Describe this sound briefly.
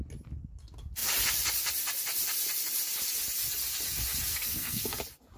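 Compressed air from an air-hose blow gun blasting dust out of a tractor's air filter element.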